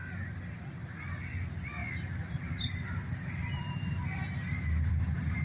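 Low rumble of a distant diesel-electric locomotive approaching, growing louder about four seconds in, with birds calling over it.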